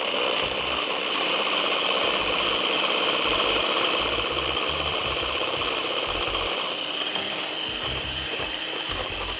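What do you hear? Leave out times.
Electric mixer beating egg whites in a bowl.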